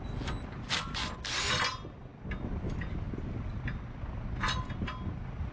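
Cordless impact driver hammering briefly on the screw of a homemade tire bead breaker, a short rattling burst about one and a half seconds in. Sharp metallic clicks and clanks of the tool sound before and after it.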